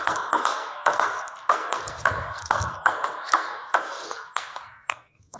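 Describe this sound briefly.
Table tennis rally: the plastic ball clicks sharply off the table and the bats in a quick, steady back-and-forth, with backhand strokes off a DHS Hurricane 3 Neo rubber.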